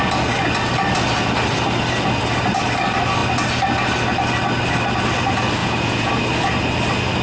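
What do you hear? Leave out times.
Steady machine hum and hiss in a workshop, with scattered light metallic clicks of a wrench tightening a rear brake caliper bracket bolt.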